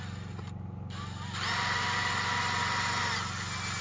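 Cordless drill-driver driving a screw that fastens a small electric water pump into a plastic case. It runs, stops just under a second in, gives a short blip, then runs again louder and steady with a whine for about three seconds from about one and a half seconds in.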